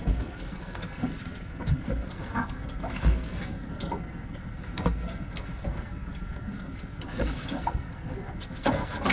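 Small aluminium boat drifting in a swell: water lapping at the hull and wind rumbling on the microphone, with scattered light knocks.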